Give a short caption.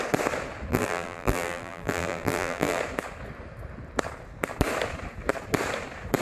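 Harald Nyborg 'Operaen' consumer firework battery, 104 shots in 23 mm tubes, firing.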